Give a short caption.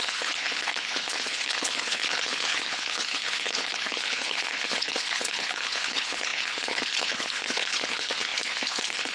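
Steady rain falling on wet pavement and pond water, a continuous hiss dotted with many sharp ticks of single drops.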